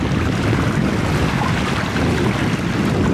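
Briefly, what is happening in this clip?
Small waves lapping and washing up a concrete slipway, with wind buffeting the phone's microphone in a steady low rumble.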